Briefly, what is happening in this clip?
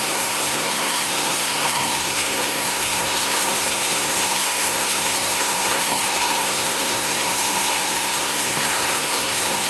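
Sawmill band saw blade cutting lengthwise through a teak log.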